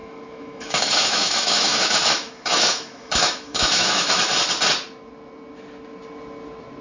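MIG welder's arc crackling as a steel control-arm bracket is welded to the frame, in four bursts from about a half to four and a half seconds in: one long run, then three short ones. A faint steady hum runs underneath.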